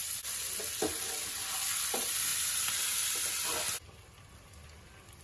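Capsicum, onion and fried paneer cubes sizzling in oil in a hot frying pan while a steel spatula stirs them, with a few knocks and scrapes of the spatula on the pan. About three and a half seconds in, the sizzle cuts off abruptly to a much fainter hiss.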